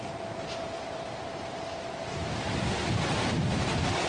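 Wind blowing on the microphone, a steady rushing noise that grows louder in the second half, with low rumbles near the end.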